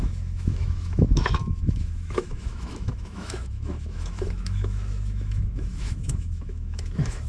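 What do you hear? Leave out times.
Scattered light metal knocks and clicks as parts are handled and pushed around in a truck diesel engine's fuel-pump area, over a steady low hum.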